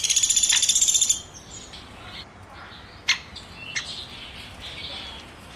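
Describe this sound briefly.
Woodpecker calling.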